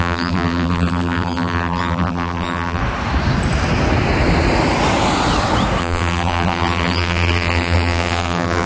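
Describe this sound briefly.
Outdoor morning ambience: a steady wash of wind and distant road traffic, swelling and easing, with scattered short bird chirps.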